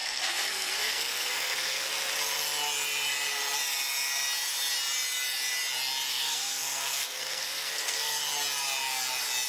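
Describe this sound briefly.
Electric angle grinder grinding the steel of an axe head cut from a tractor plough disc, first with a grinding disc and later with a flap disc. The steady grinding noise carries a motor whine that wavers up and down in pitch.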